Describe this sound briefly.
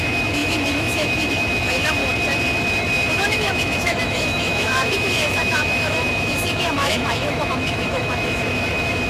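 Railway locomotive running at standstill: a loud, steady engine rumble with a constant high whine, and a woman talking under it.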